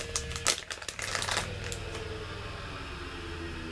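Clear plastic bag of wax melts crinkling and clicking in the hands for about the first second and a half, then quieter.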